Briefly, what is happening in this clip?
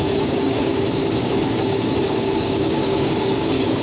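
Plastic-film slitter-rewinder running at speed: a steady mechanical hum with a faint whine over an even hiss. The tone shifts abruptly a few times.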